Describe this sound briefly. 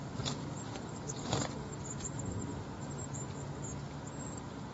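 Yellowhammer nestlings giving faint, rapid, very high-pitched begging cheeps while an adult visits the nest to feed them, the calling dying away after about two-thirds of the time.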